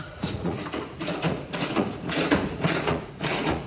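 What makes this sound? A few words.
socket ratchet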